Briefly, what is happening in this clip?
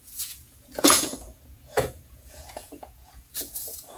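Metal parts clinking, knocking and rubbing as a Ferrari F355 rear CV axle is worked loose and pulled out of the hub carrier by hand.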